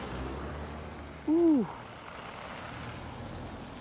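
Cars passing along a slush-covered street, their tyres hissing through wet snow, with wind on the microphone. About one and a half seconds in, a brief loud pitched call rises slightly then drops sharply in pitch.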